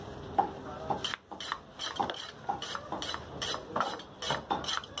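A large knife chopping fish on a wooden block: sharp, repeated chops at about three a second.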